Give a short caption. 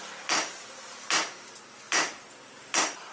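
Hand hammer striking a rebar sword blade on a round steel post anvil.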